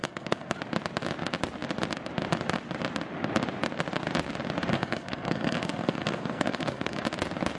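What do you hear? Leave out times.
Aerial fireworks display.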